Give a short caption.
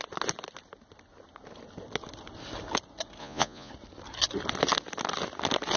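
Chip bag crinkling and rustling in irregular spells, with scattered sharp clicks.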